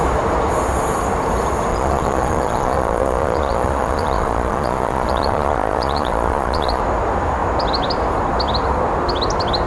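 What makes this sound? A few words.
bird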